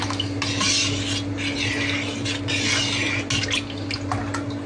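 A plastic spoon stirring and scooping hot coconut milk mixture in a nonstick wok, with liquid pouring and dripping back off the spoon in soft swishes and a few light clicks against the pan. A steady low hum runs underneath.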